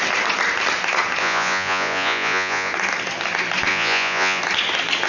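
Spectators clapping in applause, a steady dense patter of many hands, greeting a point just won.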